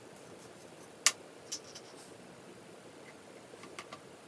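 A few sharp clicks and taps of small glass bottles and a glass dropper being handled on a plastic paint palette. The loudest click comes about a second in, and lighter taps follow shortly after and again near the end.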